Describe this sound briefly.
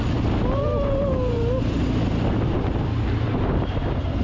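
Amphibious tour vehicle's engine running steadily under way, with wind on the microphone.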